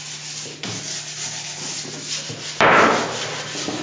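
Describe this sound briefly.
Hand-sanding of a bentwood chair frame with abrasive paper.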